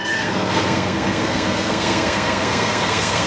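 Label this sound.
freight train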